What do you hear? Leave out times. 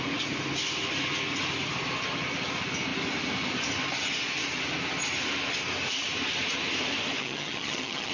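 Automatic welded-wire-mesh machine running: its pneumatic welding heads clatter with many short clicks over a steady machine hum as the wire mesh is fed and welded.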